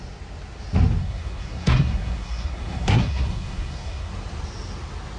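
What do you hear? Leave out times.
A car jolting over a rough, broken road.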